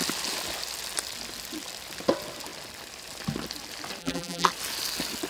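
Chili curry paste sizzling in hot oil in a steel wok, stirred with a wooden spatula that scrapes and knocks against the pan a few times.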